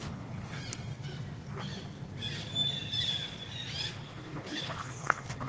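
Young macaques squealing faintly as they wrestle in play: a run of high-pitched chirping squeals through the middle, with a sharp short squeak about five seconds in.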